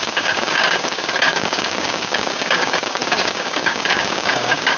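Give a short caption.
Steady rain falling.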